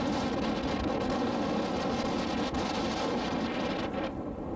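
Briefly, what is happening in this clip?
A motor launch's engine running steadily under a broad rushing noise.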